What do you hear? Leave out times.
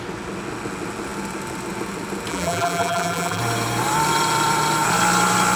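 A Fleischmann toy circular saw is spinning, driven by a belt from a small electric drill.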